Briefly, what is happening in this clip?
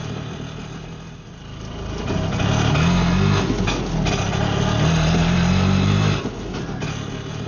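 Street noise with a motor vehicle passing.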